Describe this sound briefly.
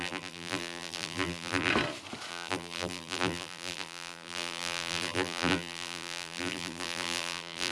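Plastic bag and bubble wrap rustling and crackling in gloved hands as they are pulled open and unwrapped, in irregular handling bursts.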